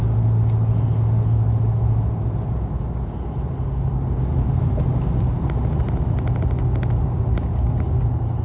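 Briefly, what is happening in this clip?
Steady low drone of a car's engine and tyre noise heard from inside the cabin while cruising on a freeway.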